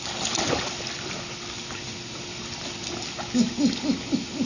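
Swimming-pool water splashing about half a second in, as a swimmer and an inflatable raft move through it. Near the end comes a quick run of short voice sounds.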